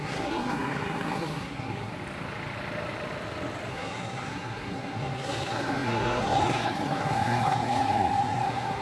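A motor vehicle passing: its noise swells gradually to its loudest about six to eight seconds in, with a steady whine, then fades.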